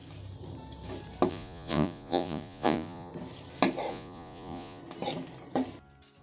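Pork fry being stirred in a non-stick wok with a metal spoon: the spoon scrapes and clicks against the pan about every half second over a low sizzle, as the meat is fried dry. The stirring stops about six seconds in.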